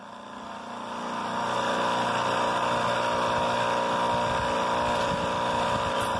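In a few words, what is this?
grinder motor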